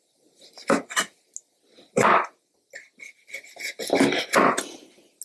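Chef's knife cutting the hard brown skin off pieces of coconut flesh on a plastic cutting board: about six sharp strokes of the blade at irregular intervals, two of them close together near the end.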